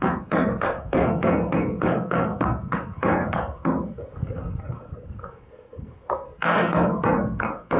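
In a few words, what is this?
mortar and pestle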